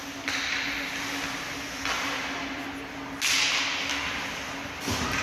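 Ice hockey play: skate blades scraping the ice and sticks and puck clacking, heard as about four sharp strokes that each trail off in a hiss, over a steady hum.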